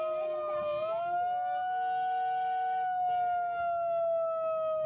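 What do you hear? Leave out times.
Siren sounded for a minute of silence: a single wailing tone that jumps up quickly.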